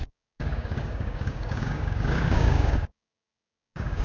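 Honda Wave Alpha 110cc single-cylinder four-stroke engine running with a steady low rumble that swells slightly, broken by two brief dead-silent gaps.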